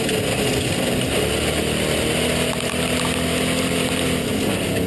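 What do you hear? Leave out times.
Hobby stock race car's engine heard from inside the car, running loud. Its pitch falls and climbs again several times as the throttle is lifted and reapplied.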